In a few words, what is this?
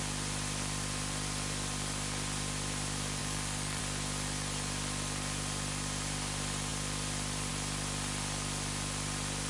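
static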